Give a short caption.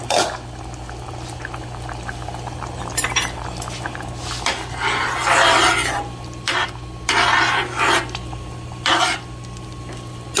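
A metal slotted spoon stirring rice in a saucepan of boiling water, scraping and knocking against the pan.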